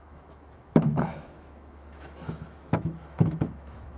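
Parts of a homemade apple scratter's hopper knocking together as they are fitted in place: a sharp knock about a second in, then a few lighter knocks near the end.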